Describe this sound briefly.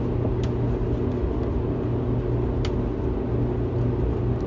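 Short ratcheting rasps and scattered clicks of nylon zip ties being pulled tight to secure a wiring harness, over a steady low hum.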